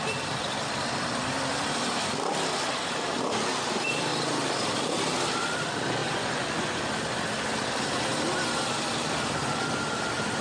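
Motorcycle engine running under way, with a steady rush of road noise. Two quick, loud throttle blips come about two and a half and three and a half seconds in, and a smaller one near five seconds. After that the engine note climbs slowly as the bike accelerates.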